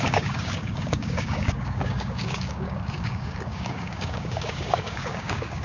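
Splashing and rustling in shallow water and wet grass and reeds as a young long-haired Weimaraner wades out onto the bank: many small irregular splashes and rustles over a steady low rumble.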